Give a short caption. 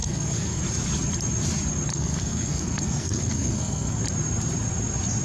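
A steady low rumble of outdoor background noise under a thin, steady high-pitched whine, with scattered light clicks and rustles of dry leaves and twigs as small monkeys move through leaf litter.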